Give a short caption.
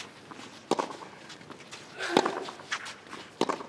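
Tennis rally on a clay court.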